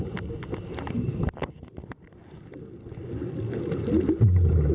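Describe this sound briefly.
A scuba diver breathing through a regulator underwater.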